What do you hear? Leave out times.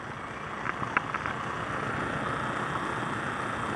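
Steady distant helicopter drone.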